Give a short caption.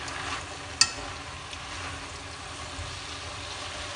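Sweet potato greens sizzling in a hot stainless steel pot as they stir-fry, a steady hiss with scattered sharp pops and crackles.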